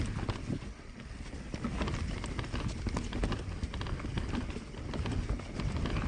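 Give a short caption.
Mountain bike riding down a rooty trail.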